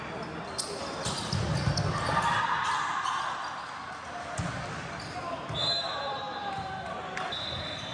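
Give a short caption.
Indoor volleyball in a large, echoing hall: sharp hits of the ball.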